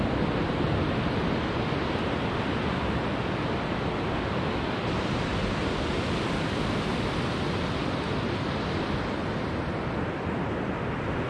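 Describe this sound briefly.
Ocean surf breaking on a sandy beach, mixed with wind rushing over the microphone.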